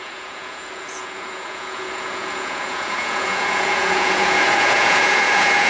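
DB class 152 electric locomotive approaching at the head of an intermodal freight train, its running noise growing steadily louder as it nears. A high whine in several tones rides over the rumble and dips slightly in pitch near the end.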